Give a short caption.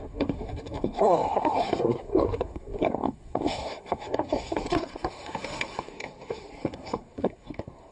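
Open-end wrench and locking pliers turning a steel hydraulic hose fitting on a loader lift cylinder: irregular metal clicks, knocks and scrapes as the tools shift and bite on the fitting.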